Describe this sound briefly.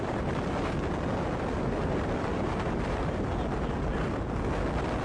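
Steady rush of strong tornado wind buffeting the microphone.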